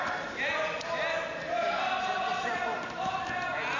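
Shouting from the sidelines of a wrestling bout, echoing in a gymnasium: several drawn-out yelled calls follow one another.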